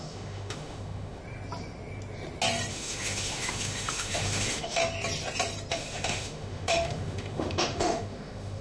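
Steel spoon stirring milk in a steel pot, scraping and clinking against the sides and bottom. It starts with a sharp clink about two and a half seconds in and goes on for about six seconds, with a few louder clinks near the end.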